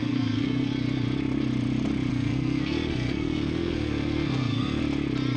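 Dirt bike's single-cylinder engine labouring up a steep, rutted and rooted climb, its pitch wavering up and down with the throttle.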